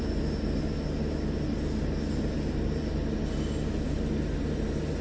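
Steady low hum of running machinery: an even drone that does not change, with no knocks or clicks.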